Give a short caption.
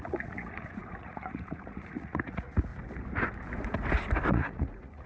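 Muffled water sound picked up by a camera held underwater while snorkelling: a steady sloshing hiss with many small clicks and knocks.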